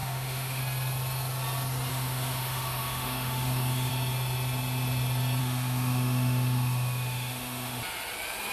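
A corded variable-speed electric drill spins a wool polishing pad against a plastic motorcycle fuel tank, buffing cleaner polish into fine sanding scratches. The motor whines steadily, and its tone changes suddenly about eight seconds in as the speed is changed.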